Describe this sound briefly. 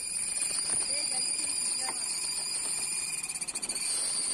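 Crash-damaged Mahindra Bolero's engine starting and running with its front end stripped open.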